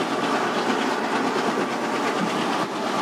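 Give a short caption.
Passenger train coach running at speed: a steady rumble and rattle of wheels on the rails with rail-joint clatter, heard from an open coach window or door.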